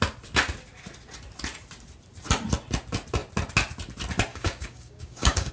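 A deck of tarot cards being shuffled by hand: a quick, uneven run of soft card flicks and snaps that eases off briefly twice.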